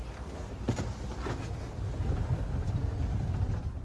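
Low rumbling ride noise from a small open electric car moving over the paving, with wind on the microphone. There is a sharp knock at the start and another about a second in.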